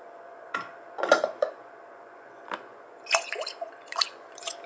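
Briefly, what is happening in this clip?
Coffee poured from a ceramic carafe into a ceramic cup: a light trickle of liquid with several sharp clinks and knocks of ceramic, over a steady faint hum.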